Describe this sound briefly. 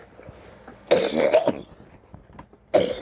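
A person's voice in short, separate bursts.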